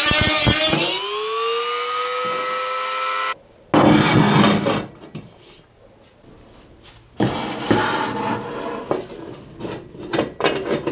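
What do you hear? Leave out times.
Handheld rotary tool with a cut-off disc grinding into the rusted steel of a helmet, its whine wavering under load.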